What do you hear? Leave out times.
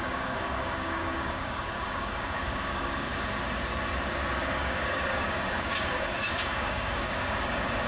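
A vehicle passing by.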